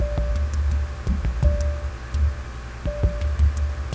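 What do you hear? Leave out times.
Small Phillips screwdriver driving tiny screws into a laptop's hard-drive bracket: scattered light clicks and low bumps of handling.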